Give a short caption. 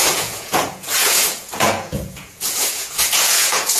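Clear plastic lure packaging bag crinkling and rustling as it is handled and pulled open, in irregular spells with short pauses between them.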